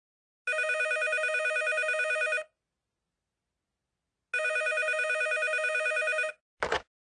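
Telephone ringing twice, each ring a warbling trill about two seconds long with a pause of about two seconds between, then a short clunk near the end as the handset is picked up.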